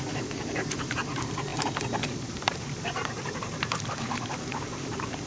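A hunting dog panting hard close by, with scattered clicks and crunches of steps on a stony track.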